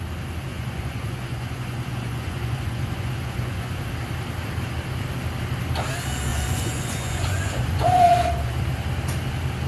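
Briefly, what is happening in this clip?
Pickup truck engine idling steadily.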